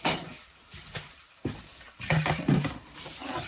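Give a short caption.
Kitchen clatter of dishes and utensils: irregular knocks and clinks as things are handled and set down.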